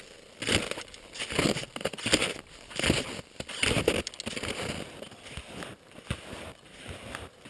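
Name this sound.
skis on snow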